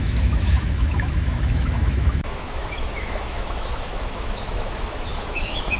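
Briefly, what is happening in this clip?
Outdoor ambience.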